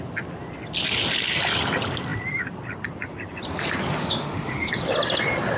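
Handling noise as a soft-plastic worm is threaded onto a fishing hook: gloved hands and clothing rustling, loudest about half a second in, with small clicks. Short bird chirps sound in the background a few times.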